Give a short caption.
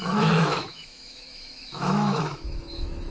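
Male lion roaring.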